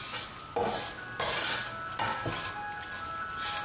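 Slotted spatula stirring and scraping poha in a non-stick frying pan, with several sharp knocks against the pan, the loudest about a second in, over a light sizzle.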